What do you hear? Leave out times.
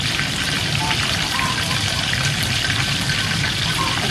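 Batter-coated chicken wings deep-frying in hot oil: a steady hissing sizzle with fine, continuous crackling.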